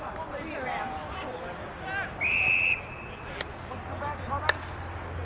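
A field umpire's whistle gives one short, steady, high blast about halfway through, among players' calling voices. A sharp knock follows near the end.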